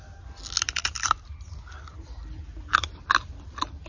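A bite into a crisp, unripe green mango, with a burst of crunching about half a second in. Then open-mouthed chewing, with a few sharp crunches and smacks about three seconds in.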